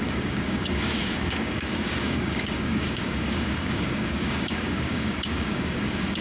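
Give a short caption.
Small hex key tightening the screws of a plastic headrest monitor mount clamp, giving about a dozen faint, scattered clicks over a steady low rumble inside a car.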